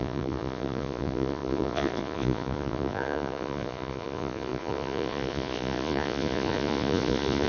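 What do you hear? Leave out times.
Polish EN57 electric multiple unit, two units coupled, pulling into the platform and slowing to a stop. The running noise grows louder as it nears.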